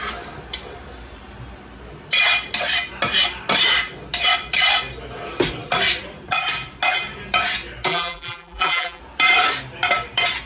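A spatula scraping and knocking food out of a nonstick frying pan into a stainless steel pot: after a quieter first two seconds, a run of sharp clanks with a metallic ring, about two or three a second.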